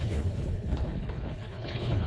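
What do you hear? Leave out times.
Wind buffeting the microphone over the rush of water along the hull of a sailing yacht under way, with a few faint clicks.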